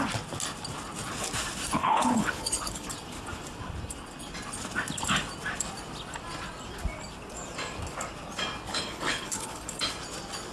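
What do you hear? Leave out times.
A dog barking in play.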